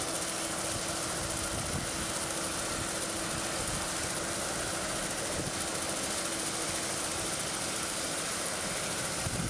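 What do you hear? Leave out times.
Turbine helicopter running on the ground with its main rotor turning: a steady rushing noise with a high turbine whine.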